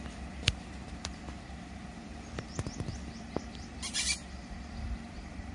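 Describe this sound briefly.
Wild Asian elephant feeding in roadside scrub: sharp snaps of twigs.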